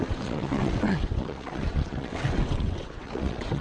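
Wind buffeting the microphone over the rush and splash of water along a plastic sit-on-top kayak's hull as it is paddled hard.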